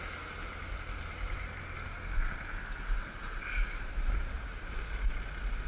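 Low, uneven wind rumble on a camera microphone riding on a moving bicycle, with a faint steady higher hiss.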